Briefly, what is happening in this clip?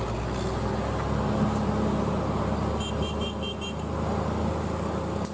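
Heavy diesel engines of a coach bus and a heavy truck running and revving on a steep bend.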